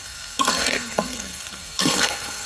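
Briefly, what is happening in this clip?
A metal spatula scraping and stirring food around a large metal wok, with a steady sizzle of frying underneath.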